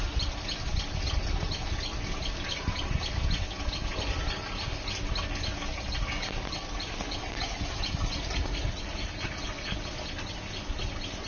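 Outdoor ambience: a rapid series of short, high chirps, about four a second, stops about halfway through, over a low rumble with a few faint knocks.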